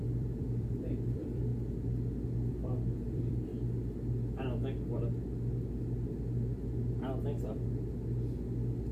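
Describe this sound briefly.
A Miller packaged air-conditioning unit running, heard through a house register: a steady low hum with a rumbling rush of air, unchanging throughout.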